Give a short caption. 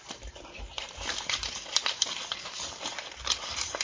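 Folded sheet of printer paper being handled and worked open close to the microphone: a paper fortune teller's corners being opened out. The paper makes irregular crinkling and crackling.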